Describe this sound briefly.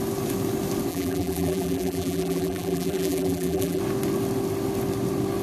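Eggs and diced salami sizzling in a nonstick frying pan, with a steady hum underneath.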